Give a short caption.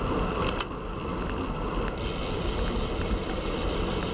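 Steady rush of wind on the microphone and tyre noise from a Specialized Tarmac Sport road bike being ridden at speed.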